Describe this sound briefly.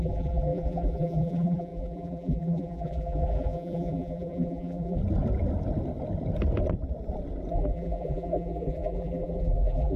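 Muffled underwater rumble and gurgling heard through a camera's waterproof housing.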